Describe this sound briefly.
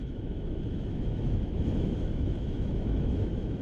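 Wind buffeting the microphone of a selfie-stick camera in tandem paraglider flight.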